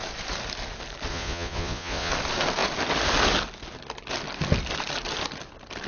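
Clear plastic packaging crinkling and rustling as hands unwrap a power adapter from its bag. It is loudest a little past the middle and eases off about three and a half seconds in.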